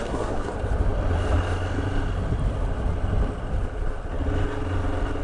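Motorcycle riding along a road at steady speed, heard from the rider's seat: engine running under a heavy rumble of wind on the microphone.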